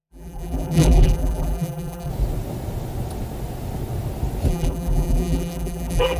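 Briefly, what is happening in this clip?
Car interior road noise picked up by a cheap dash cam's microphone while driving: a steady low rumble of engine and tyres.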